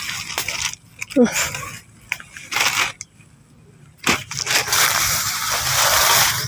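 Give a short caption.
Crackling and rustling of dry bamboo leaves and twigs as a person pushes through a bamboo thicket.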